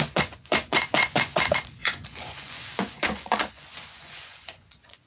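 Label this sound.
stamp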